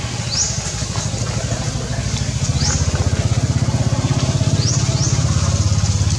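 A motor engine runs with a low, pulsing rumble, growing louder from about two and a half seconds in and staying strong to near the end. Short, high, rising chirps come a few times over it.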